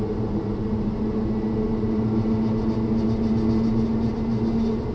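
Class 317/7 electric multiple unit running at a steady speed, heard from inside a passenger saloon. Its nose-suspended traction motors and gearing give a steady low hum over the rumble of the wheels on the track.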